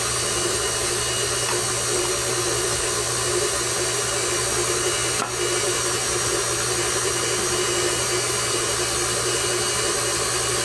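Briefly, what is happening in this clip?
KitchenAid Classic Plus stand mixer running steadily at low speed, its flat beater mixing cookie dough in the stainless steel bowl.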